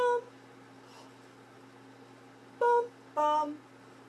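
A woman singing short two-note tonal patterns on a neutral 'bum' syllable. A single held note ends just after the start, then about three seconds in a pair of notes comes, the higher one first and then the lower, each about half a second long, with a steady low hum underneath.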